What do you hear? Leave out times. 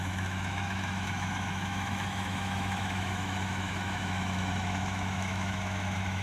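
Kubota DC70 combine harvester working through rice: a steady low diesel engine hum under a wide hiss and rattle of its cutting and threshing machinery, running at an even working speed.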